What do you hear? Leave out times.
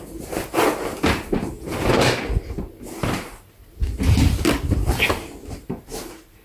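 Irregular knocks and thumps.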